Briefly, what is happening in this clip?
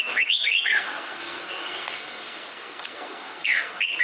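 Red-whiskered bulbul singing.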